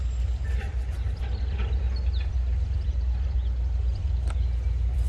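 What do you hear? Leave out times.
Steady low rumble, with a few faint rustles and clicks from a nylon cast net being handled to free a fish.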